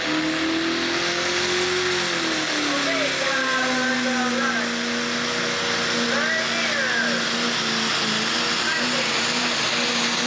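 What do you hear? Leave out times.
Turbocharged diesel engine of a Pro Stock pulling tractor at full power as it pulls a weight-transfer sled, with a high turbo whine rising over the engine. The engine pitch climbs, drops.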